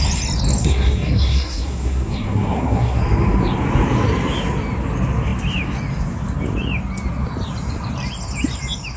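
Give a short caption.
Outdoor ambience: small birds chirping in the background over a low rumble, with scattered light clicks.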